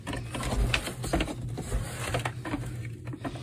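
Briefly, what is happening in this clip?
Handling noise: irregular taps, knocks and rustles of objects moved and rubbed right against the phone's microphone, over a steady low hum.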